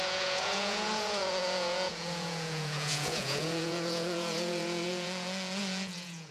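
Rally car engine running hard at high revs, its pitch dipping and climbing again a couple of times with lifts of the throttle and gear changes.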